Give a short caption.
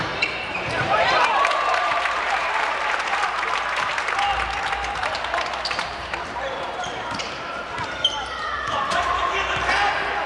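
Basketball game sounds on a hardwood gym court: a ball bouncing and players' feet moving, over a steady background of crowd and bench voices.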